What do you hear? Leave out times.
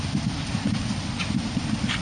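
Horse's hoofbeats at the canter on turf: a steady run of dull thuds.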